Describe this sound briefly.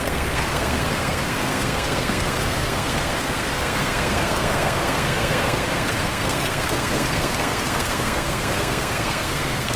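Steady rain noise, an even hiss with a fine patter of drops and no change in level, used as the masking sound of a subliminal track.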